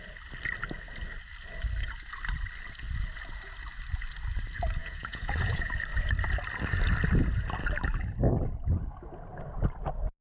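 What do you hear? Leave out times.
Underwater sound through a camera's waterproof housing: muffled sloshing and gurgling of sea water with low rumbles and scattered small clicks.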